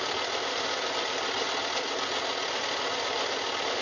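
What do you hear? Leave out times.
Milling machine cutting a blue polyethylene block with a large end mill: a steady, dense cutting noise from the spindle and chips.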